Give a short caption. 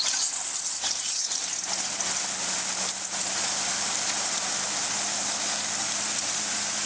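Nissan Patrol 4x4 engines working under load while one Patrol tows another out of muddy water on a strap, with water churning and splashing around the turning wheels.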